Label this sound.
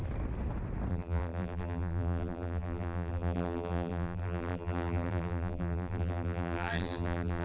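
wind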